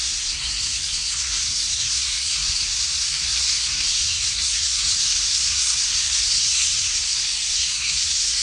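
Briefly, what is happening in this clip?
A huge murmuration of common starlings: a steady rushing hiss of massed wingbeats and calls, with faint short calls picked out here and there, over a low rumble.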